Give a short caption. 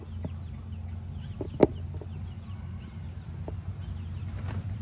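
Backyard chickens and young turkeys making many short, faint calls over a steady low hum.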